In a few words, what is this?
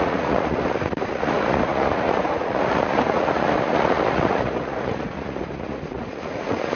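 wind noise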